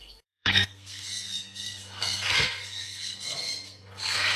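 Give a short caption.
A caged green macaw squawking.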